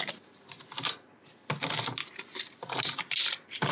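Plastic food-dehydrator trays clicking and clattering as they are lifted and handled, mixed with the dry crackle of dehydrated quail being picked off the mesh. The clicks come in irregular clusters.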